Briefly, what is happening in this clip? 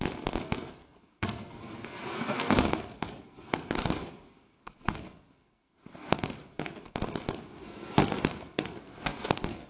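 Aerial fireworks shells bursting in rapid volleys of sharp bangs.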